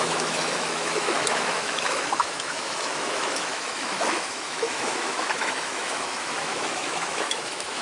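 Sea surf washing on the shore, a steady rushing noise, with a few light clicks over it.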